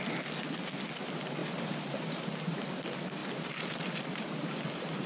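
Campfire crackling faintly: scattered small pops and ticks over a low steady hiss, the loudest pop right at the start.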